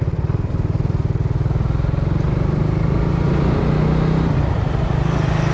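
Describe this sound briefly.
Motorcycle engine running while riding at low speed.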